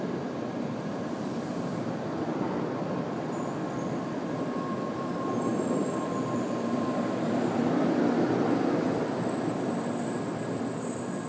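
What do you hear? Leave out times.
N700 series Shinkansen train pulling slowly into the platform, its cars rolling past with a steady rumble of wheels and running gear.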